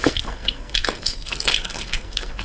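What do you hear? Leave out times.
A person eating whole crayfish close to the microphone: shells cracking and crunching between the fingers and teeth.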